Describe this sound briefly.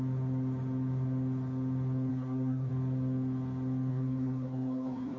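Piper Chieftain's twin six-cylinder piston engines and propellers at takeoff power, heard from inside the cockpit.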